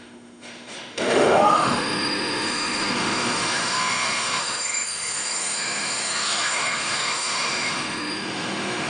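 Table saw switched on about a second in, its motor whine rising briefly as the blade comes up to speed, then running steadily. A small crosscut sled is pushed through the spinning blade, cutting a small piece of wood.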